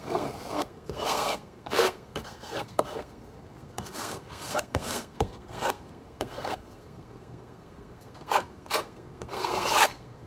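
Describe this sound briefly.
Palette knife scraping and spreading acrylic paint across a canvas pad.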